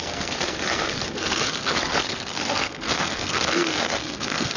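Clear cellophane treat bag crinkling and crackling in the hands as it is wrapped and twisted closed around a dog bone treat.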